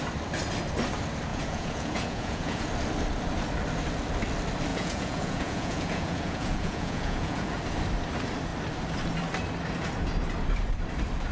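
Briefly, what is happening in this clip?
Buffalo Southern Railroad diesel locomotive's air horn sounding for a grade crossing.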